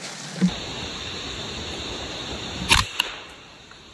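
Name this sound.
rifle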